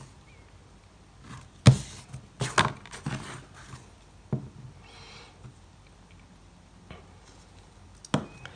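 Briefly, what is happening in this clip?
Paper and card stock being handled while a border strip is pressed onto a card: intermittent rustles, slides and light scrapes of paper.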